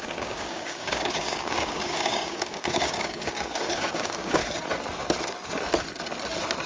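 Footsteps crunching on packed snow: a steady hiss broken by irregular crunches and knocks.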